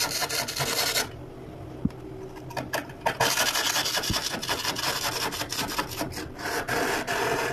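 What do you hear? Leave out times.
Soft scraping of thick freezer frost with a thin tool.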